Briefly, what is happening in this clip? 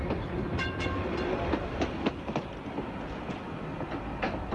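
Dudley, Stourbridge & District single-deck electric tram No. 5 passing close by, its wheels rumbling and clicking over the rail joints.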